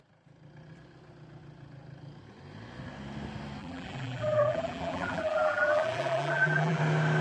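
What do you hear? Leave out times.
Tata Safari and Isuzu pickup engines straining at full throttle as the two vehicles pull against each other, wheels spinning in loose dirt, with a steady high whine over the engine note.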